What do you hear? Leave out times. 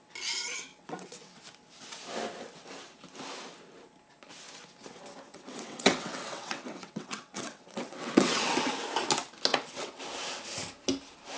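A cardboard box being opened by hand.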